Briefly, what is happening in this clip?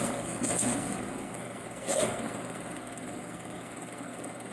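Whole mature coconut knocked against a hard edge on a wooden block to crack its shell open. A few scattered hollow knocks come first.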